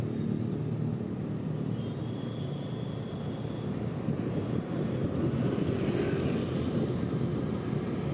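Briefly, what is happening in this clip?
Motorcycle or scooter engine running steadily while riding through city traffic, with road noise.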